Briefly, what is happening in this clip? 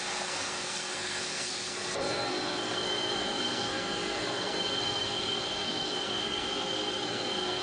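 Lathe turning hardened M-2 high-speed steel at 500 surface feet per minute with a sintered carbide tool, under a hissing coolant spray.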